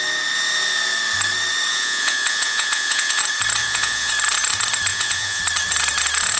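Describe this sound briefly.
HiKOKI WH12DD 10.8 V cordless impact driver drilling an 8 mm hole through 6 mm steel plate with a twist bit.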